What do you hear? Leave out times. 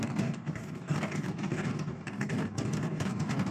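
A wheelbarrow pushed over rough concrete: a steady rumble with a lot of irregular rattling and clatter.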